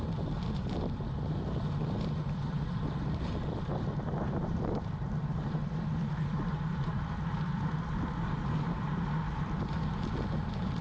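Steady wind and road noise from a road bike in motion: wind rushing over the bike-mounted camera's microphone along with tyre rumble on the tarmac.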